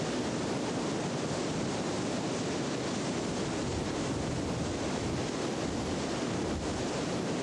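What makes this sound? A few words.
river rapid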